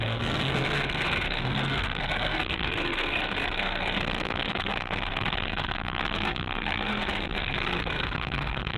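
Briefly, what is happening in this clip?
Racing kart engine running hard at full throttle.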